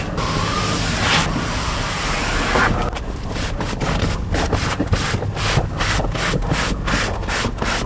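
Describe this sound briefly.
Cloth rag rubbing gel stain over a wooden chest of drawers, a series of irregular wiping strokes that come quicker and closer together in the later part.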